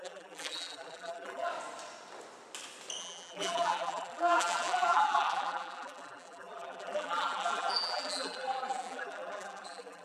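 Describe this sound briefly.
Badminton rackets hitting shuttlecocks in a large reverberant hall: a steady run of sharp, irregular smacks from several games at once, with short high squeaks of sports shoes on the wooden court floor.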